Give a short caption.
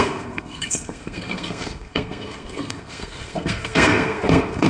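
Steel tubing cargo basket with an expanded-metal floor clanking and rattling as it is lifted into the back of a Jeep and set in place.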